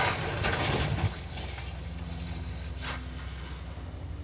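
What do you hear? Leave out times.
Hydraulic excavator demolishing a wood-frame house: its diesel engine runs steadily while the roof and walls break apart and crash down.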